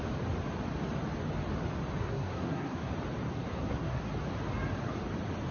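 Loud, steady rushing of high floodwater churning through a narrow cave passage, an even unbroken noise.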